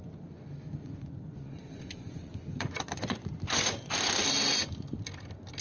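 A cordless power driver with a socket runs in a short blip at about four seconds in, then for just under a second, driving in the bolt that holds a car seat's seat belt buckle to the frame. A few light metallic clicks of parts being handled come just before.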